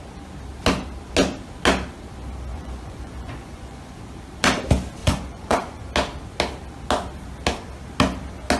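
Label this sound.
cat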